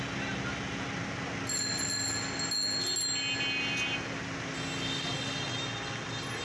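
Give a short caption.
Street traffic: vehicle engines running.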